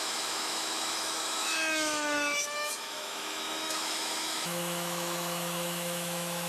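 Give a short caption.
Woodworking power tools one after another: a jointer running and cutting a board.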